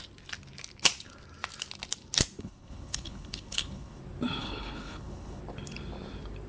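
Shell of a boiled giant freshwater prawn cracking and tearing as it is peeled by hand: a run of sharp cracks and crackles, the loudest about one and two and a half seconds in.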